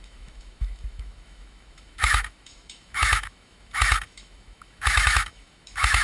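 AK-47-style CYMA airsoft electric gun (AEG) firing five short full-auto bursts, each a fast rattle of its motor and gearbox cycling and lasting under a second; the last two bursts are a little longer.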